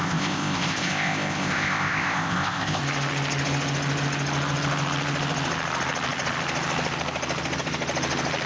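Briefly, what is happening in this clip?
Robinson R44 helicopter hovering low, a steady drone of its rotor and piston engine.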